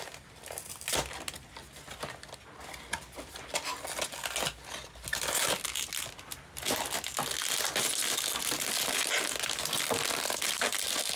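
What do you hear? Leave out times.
Small cardboard blind box handled and opened.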